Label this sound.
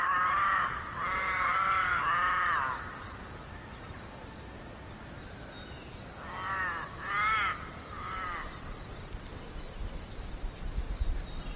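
bird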